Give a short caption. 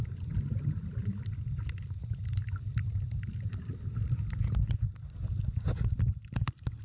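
Muffled underwater sound from a submerged camera: a steady low rumble of water moving past it.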